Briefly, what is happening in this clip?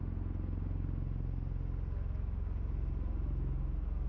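Steady low drone of an aircraft in flight, a deep engine and rotor hum with a faint wash of crowd voices underneath.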